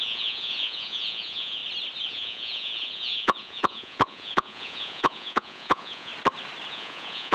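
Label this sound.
chicks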